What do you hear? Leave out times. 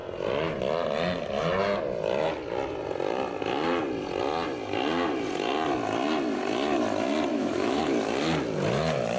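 Radio-controlled aerobatic airplane's motor and propeller.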